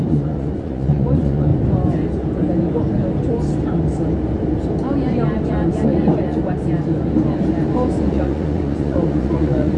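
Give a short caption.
Cabin noise of a British Rail Class 150 Sprinter diesel multiple unit under way: a steady rumble from the underfloor diesel engine and the wheels running on the rails.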